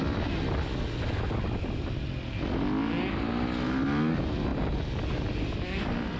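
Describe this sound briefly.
Dirt bike engine revving hard and climbing in pitch again and again as it runs through the gears, over a steady rush of wind on the microphone.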